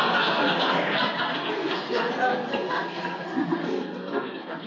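Church congregation laughing at a joke, the laughter fading away over a few seconds.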